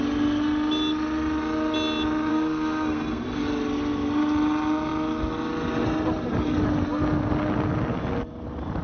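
Ferrari 812 Superfast's V12 engine running at steady, moderate revs as the car rolls through slow traffic. Two short, high beeps from traffic come about a second and a half and two seconds in.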